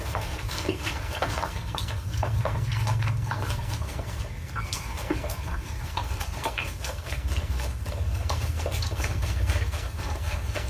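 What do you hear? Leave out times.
A rat struggling in a water-filled glass tank topped with foam beads, caught in a water trap: irregular small splashes, patters and ticks over a low steady hum.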